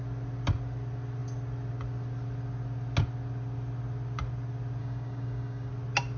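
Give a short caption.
Irregular clicks and clunks from bare manual-transmission shifter assemblies, a Maddog short-throw and a stock Dodge Neon SRT-4 shifter, as their levers are pushed through their throws by hand. A steady low hum runs underneath.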